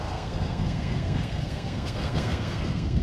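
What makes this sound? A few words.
freight train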